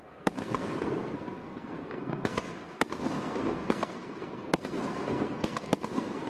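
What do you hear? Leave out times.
Consumer firework cake firing a rapid run of shots, each a sharp bang as a shell bursts, over a continuous hiss and crackle of burning effects.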